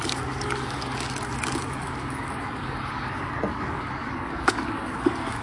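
Lactic acid bacteria serum poured from a jar into a bucket of blended anchovy slurry, then the slurry stirred with a garden stake. There are a few sharp knocks, the loudest a little over four and a half seconds in.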